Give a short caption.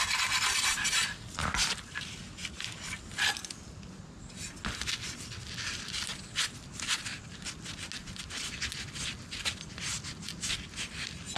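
Hand wire brush and rag scrubbing a rusty steel rod on cardboard in quick rasping strokes, with a few sharp knocks, clearing surface rust before priming.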